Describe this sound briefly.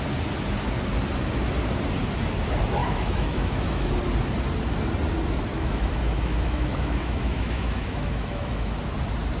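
Steady city road traffic: vehicles passing on a busy road, with the hiss of tyres on wet asphalt.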